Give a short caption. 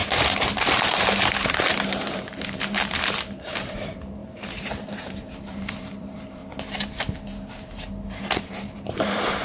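Diamond painting kit packaging crinkling and rustling as it is handled.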